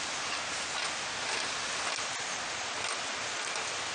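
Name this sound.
axle nut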